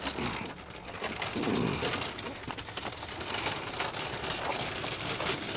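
A metal hand truck loaded with boxes of tile and buckets being wheeled over concrete: a steady rattling clatter from the wheels and the shaking load.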